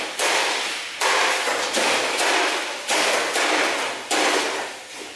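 Sledgehammer blows on the gutted remains of a CRT television: about eight sharp metallic bangs at uneven intervals, some in quick pairs, each fading out over about half a second.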